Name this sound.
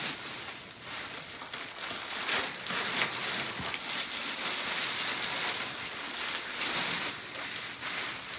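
plastic wrap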